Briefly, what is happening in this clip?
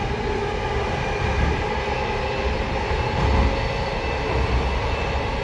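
Tokyo Metro 05 series subway train running between stations, heard from inside the car: wheels on the rails and the steady hum of its permanent-magnet synchronous traction motors.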